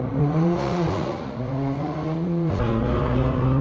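Straight-piped BMW M4 F82's twin-turbo inline-six, with an AWE Track exhaust, pulling hard under acceleration. The engine note climbs, dips briefly and climbs again, then drops sharply at an upshift about three-quarters of the way through and climbs on steadily.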